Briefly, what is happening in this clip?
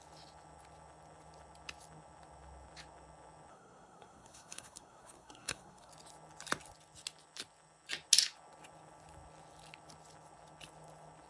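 Hands handling small silicone and foam slime toys.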